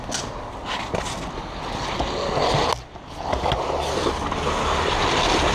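Scuffing, scraping and knocking of boots and tactical gear against concrete walls as a player squeezes through a narrow passage, with a few sharp knocks and a louder one about two and a half seconds in. A noisy hiss grows louder toward the end.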